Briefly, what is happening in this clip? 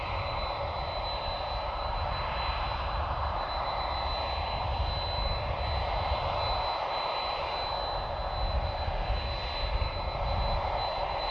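Japan Airlines Boeing 767's two General Electric CF6 turbofan engines running at taxi power as the airliner taxis past.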